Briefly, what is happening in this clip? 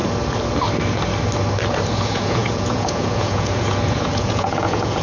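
Cairn terrier mother licking her newborn puppy: faint wet licking and mouth-smacking noises with scattered small clicks.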